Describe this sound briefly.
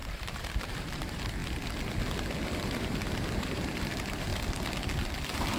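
Surf from small knee-to-thigh-high shore-break waves washing up a sand beach, over a steady low rumble.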